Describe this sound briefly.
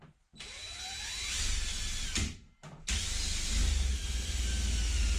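Power drill driving a hole saw into the bus's sheet-metal rear panel: the motor whines and the saw grinds against the metal, its pitch sliding up and down as it bites.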